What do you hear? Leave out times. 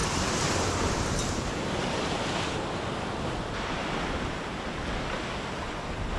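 Wind buffeting the microphone over the steady wash of surf breaking below, with the low rumble of the wind strongest throughout.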